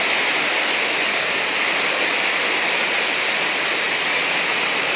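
Heavy storm rain pouring steadily onto a corrugated metal roof in strong wind: an even, unbroken hiss.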